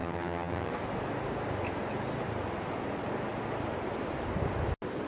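Steady rushing of flowing stream water, with a faint tap or two; the sound cuts out for an instant about four and a half seconds in.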